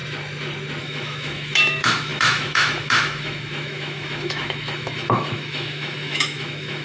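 Metal clinks of a condensed-milk tin and a spatula knocking against a stainless steel bowl as thick toffee is scraped out: a quick cluster of about five sharp, briefly ringing knocks, then a single knock a couple of seconds later and a faint one after.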